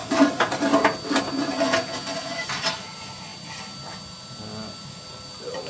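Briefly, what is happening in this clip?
A vacuum cleaner runs steadily with a metal tube attachment on its hose.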